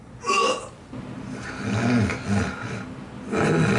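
A man's sharp, hiccup-like gasp about half a second in, then low throaty vocal sounds and another loud breathy outburst near the end.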